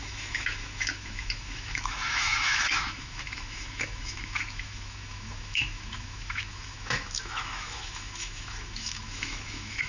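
A person faintly chewing a mouthful of pizza, with scattered soft mouth clicks, over a low steady hum.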